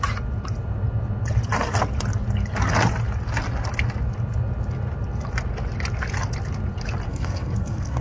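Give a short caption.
Rinse water poured from a plastic pitcher over a small wet dog, trickling and dripping into a plastic wading pool, with scattered short splashes.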